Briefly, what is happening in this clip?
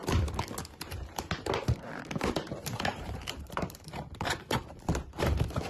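Clear plastic blister packaging being ripped open and crinkled by hand: a dense, irregular run of sharp crackles and tearing.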